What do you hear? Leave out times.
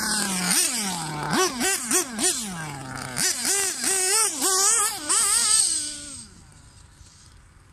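Nitro two-stroke glow engine of a Hobao Hyper 7 TQ2 1/8-scale buggy revving hard, its pitch rising and falling over and over with the throttle as the car races about.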